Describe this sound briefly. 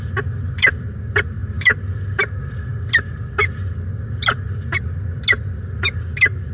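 Peregrine falcon calling at the nest during a feeding.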